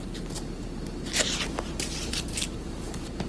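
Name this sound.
paper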